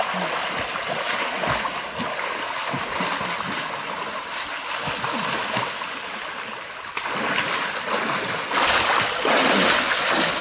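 Water splashing and sloshing as a person wades through a shallow stream, louder for a couple of seconds about eight and a half seconds in.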